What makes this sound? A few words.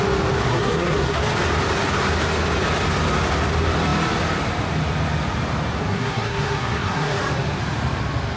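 street traffic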